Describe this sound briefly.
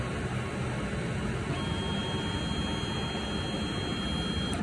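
3D printer running, its fans making a steady whirring noise.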